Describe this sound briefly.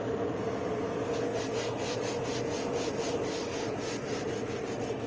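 Bristle brush cap of an aerosol foam upholstery cleaner scrubbing foam into a fabric car seat: rapid back-and-forth rubbing strokes in several runs, over a steady low hum.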